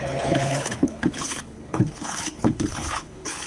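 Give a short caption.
A hand kneading and squeezing cloth in wet cement slurry in a plastic bucket: irregular wet rubbing and scraping, with scattered knocks against the bucket.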